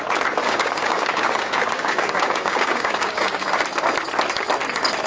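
A crowd applauding, many hands clapping together without a break.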